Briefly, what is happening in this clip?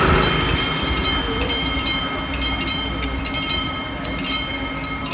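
Italian level-crossing warning bell ringing in fast, even strokes as the barriers come down, signalling that a train is approaching.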